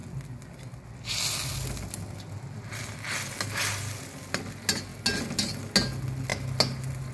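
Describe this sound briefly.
Slotted metal spatula scraping and clinking against a stainless steel wok while stirring a sizzling saucy stir-fry.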